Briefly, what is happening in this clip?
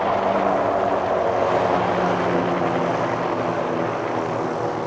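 AH-1 Cobra attack helicopter flying low, its rotor and turbine running steadily and slowly growing fainter.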